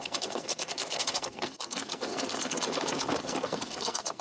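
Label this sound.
screwdriver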